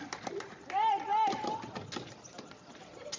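Basketball players running on an outdoor hard court: quick footsteps and knocks, with short high-pitched sneaker squeaks, one near the start and three in a row about half a second in.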